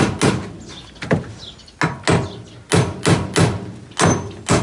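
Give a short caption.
Hammer driving nails into wooden shed rails.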